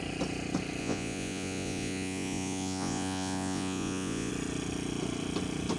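An engine runs with a steady hum under a constant rush of wind noise, with a few light clicks and knocks scattered through.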